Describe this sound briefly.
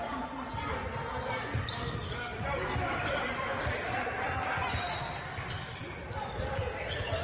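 Basketball bouncing on a wooden gym floor, in several runs of thuds, with voices echoing through a large gym.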